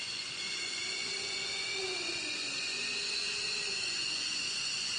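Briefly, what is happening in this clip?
F-15C Eagle's F100 turbofan spooling up during engine start.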